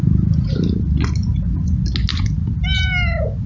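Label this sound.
cat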